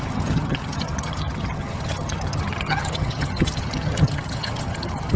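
Muscovy ducklings feeding together from a shared dish, their bills making quick wet clicks and dabbling sounds. A steady low hum runs underneath, with a few short low thumps in the second half.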